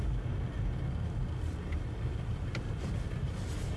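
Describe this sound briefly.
Road noise from inside a moving car: a steady low rumble of tyres and engine.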